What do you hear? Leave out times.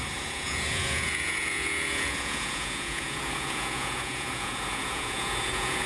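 Onboard sound of a pit bike engine, rising and falling in pitch as the rider accelerates and shifts through the gears, with wind noise.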